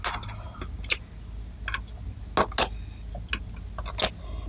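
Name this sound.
plastic mold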